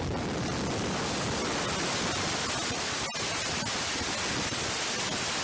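Loud, steady wind noise buffeting the microphone of a camera riding on a motorcycle at highway speed, drowning out any engine sound, with a brief dropout a little over two and a half seconds in.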